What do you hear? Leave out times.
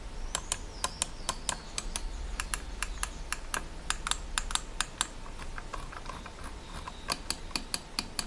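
Buttons of a Dareu EM907 gaming mouse being clicked: many sharp clicks, some in quick runs and some single, with short pauses between.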